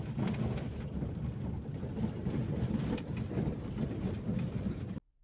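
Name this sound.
engine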